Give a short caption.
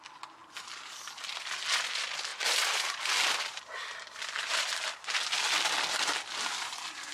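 Nylon sleeping bag, stuff sack and sleeping pad rustling and crinkling as they are unfolded, shaken out and unrolled, in uneven bursts.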